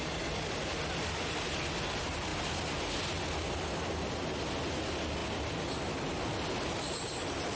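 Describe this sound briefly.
A long freight train of enclosed autorack cars rolling past at track side: steady noise of steel wheels on the rails and the cars rattling.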